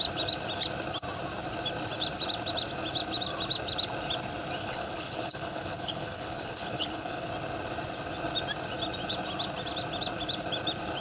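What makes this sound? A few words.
bird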